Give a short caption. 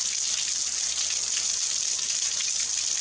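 Steady rain falling, a dense, even hiss with individual drops flecking through it.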